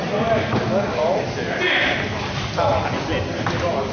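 Indistinct voices echoing in a sports hall, with a few sharp knocks.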